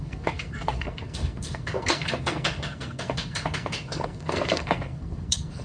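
Rapid, irregular small clicks and taps from a baby chewing and sucking on a pacifier while moving in a plastic activity jumper. They are densest in the middle, with one sharp click near the end.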